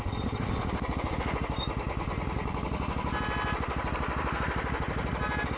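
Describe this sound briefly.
Royal Enfield Classic single-cylinder motorcycle engine running steadily under way, its exhaust beating in an even, rapid pulse.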